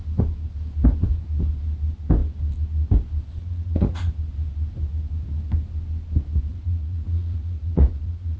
Sound effects > Objects / House appliances
Plushy Plop
The sound of a plushy or pillow hitting another squishy surface.
beans, dropping, pillow